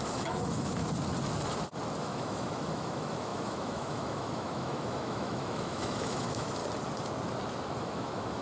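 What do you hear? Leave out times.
Steady wind noise on the microphone.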